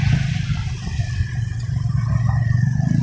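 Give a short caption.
Road traffic heard from a moving motorcycle: a steady low engine hum with road noise, passing among motorcycles and a bus.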